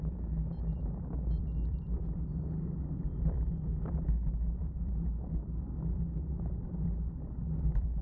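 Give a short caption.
Wind buffeting the microphone of a bicycle-mounted camera while riding, with steady road rumble from the tyres on rough, cracked pavement.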